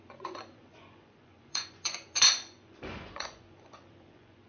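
White ceramic plates used as lids clinking and knocking against glass bowls as they are lifted off: a series of sharp clinks, the loudest about two and a half seconds in.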